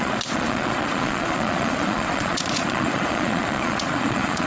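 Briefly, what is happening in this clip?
Dry twigs snapping now and then as they are broken by hand for kindling, heard as a few sharp snaps over a steady outdoor hiss.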